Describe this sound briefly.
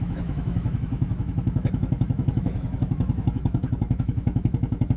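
A boat engine idling with a fast, even chugging that holds steady throughout.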